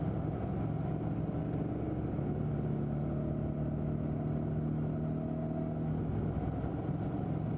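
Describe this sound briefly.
Motorcycle engines on a group ride, the engine note rising and falling as the bikes shift gears and slow, over steady wind noise.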